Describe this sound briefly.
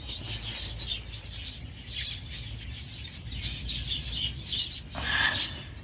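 Small birds chirping and twittering, with many quick runs of short high notes, over a low background rumble.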